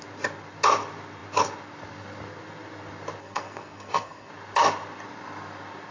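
Sharp, irregular clicks and knocks of a chrome wall-mounted soap dispenser being handled and pushed against its mounting on a ceramic-tiled wall, about seven in all, the loudest about half a second in and about four and a half seconds in.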